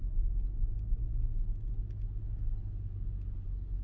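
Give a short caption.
Low, steady rumble of a car driving on the road, heard from inside the cabin.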